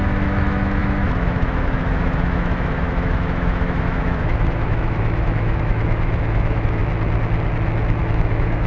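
Experimental sound-design drone: a dense, rumbling wash of noise under sustained low tones that step down in pitch about a second in and again about four seconds in.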